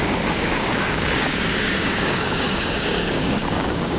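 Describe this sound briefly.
Steady wind rush over the microphone of a moving motorcycle, with vehicle and road noise beneath.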